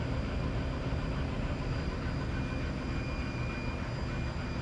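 Laser engraver running an engraving job on an acrylic sheet: a steady rush of its fans and exhaust, with a low rumble and a thin, steady high whine.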